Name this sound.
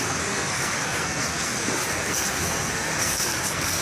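ambient noise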